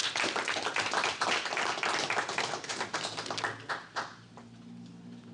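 Audience applauding, a dense run of hand claps that fades out about four seconds in, leaving a faint, steady low hum.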